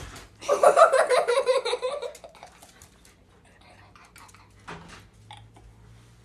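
A sharp click, then a person's voice for about two seconds, and a fainter click about four and a half seconds in.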